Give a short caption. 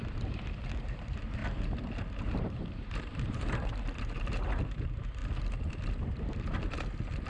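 Steady wind rumble on the microphone of a mountain bike ridden fast in a race, mixed with tyre noise from the track and frequent short knocks and rattles over bumps.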